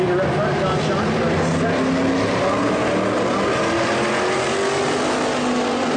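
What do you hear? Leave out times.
A pack of street stock race cars running together on an oval track, several engines at racing speed blending into one loud, continuous drone whose pitch slowly rises and falls as the cars go through the turns.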